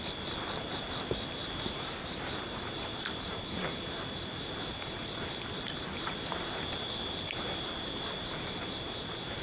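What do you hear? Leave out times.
Chorus of night insects such as crickets, two steady pulsing trills at two pitches, one high and one lower. A few light clicks and taps come through now and then.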